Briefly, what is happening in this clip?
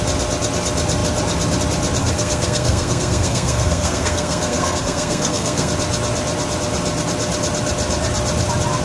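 Steady background noise with a faint, constant hum and low rumble; no distinct events.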